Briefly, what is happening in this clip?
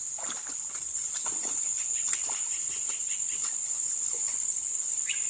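Insects droning steadily at one high pitch, with scattered short rustles and knocks from a person stepping through grass and mud.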